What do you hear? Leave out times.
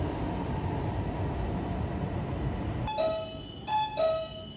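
Orange Line metro train running into a station: a steady rumble with a whine that falls slowly in pitch as it slows.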